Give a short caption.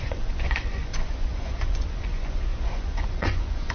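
Irregular small plastic clicks and taps as a USB cable plug is worked into the emergency charging port on the underside of a TTLock smart lock and the lock's casing is handled. A steady low hum runs underneath.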